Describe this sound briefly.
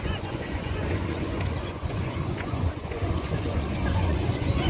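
Wind buffeting the microphone as a steady, uneven low rumble, with faint chatter of people mixed in.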